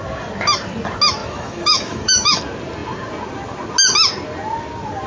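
Squeaky rubber dog toy squeezed over and over: seven short, high squeaks, several in quick squeeze-and-release pairs, a second or so apart.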